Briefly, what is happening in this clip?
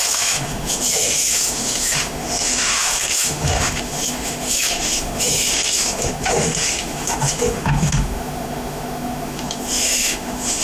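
Soft, intermittent rustling and rubbing of baking paper as a pastry sheet is handled at the oven, over a faint steady hum.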